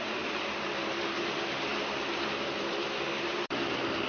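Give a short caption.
Motorcycle and car engines running continuously as they circle the vertical wooden wall of a well-of-death stunt drum, a loud, steady din.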